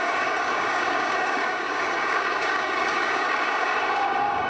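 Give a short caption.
Stadium crowd applauding, a steady, unbroken sound of thousands of hands clapping that runs on without a break.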